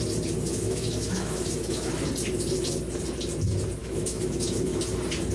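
Water running and dripping into a plastic bathing tub with a steady trickle. A single soft low thump comes a little past three seconds in.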